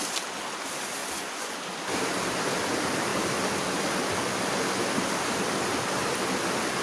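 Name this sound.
stream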